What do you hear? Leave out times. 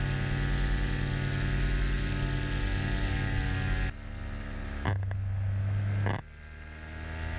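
Paramotor engine running steadily.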